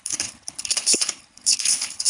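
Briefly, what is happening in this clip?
Foil wrapper of a Pokémon TCG Shining Fates booster pack being torn open and crinkled.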